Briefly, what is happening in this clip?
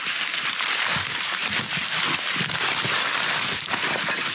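Footsteps crunching through leaf litter and brushing through undergrowth as two people walk past.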